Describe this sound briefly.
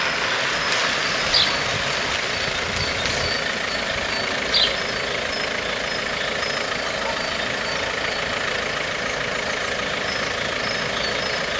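Level-crossing warning bells ringing in a steady, even rhythm with the barriers down.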